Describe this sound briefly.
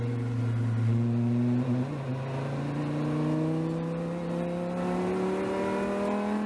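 Dodge Viper race car's V10 engine heard from inside the car at racing speed.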